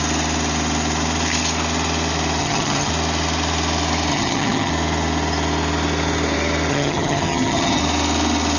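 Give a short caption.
Yanmar ViO55 mini excavator's diesel engine running steadily, with a few light knocks.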